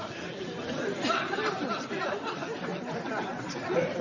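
Indistinct chatter: several voices murmuring, with no clear words.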